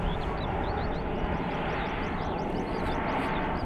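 A PZL-Mielec M28 Skytruck's twin Pratt & Whitney turboprop engines running steadily in flight overhead. It is a loud, even engine and propeller sound with a steady hum.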